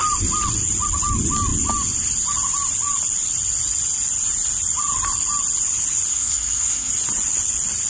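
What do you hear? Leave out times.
Steady high drone of insects, with scattered clicks and scrapes of a wooden stick pushing soil over seed holes.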